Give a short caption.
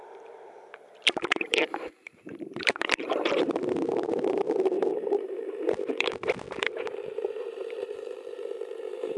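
Seawater lapping softly at a camera held at the surface.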